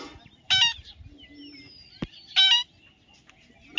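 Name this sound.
parakeet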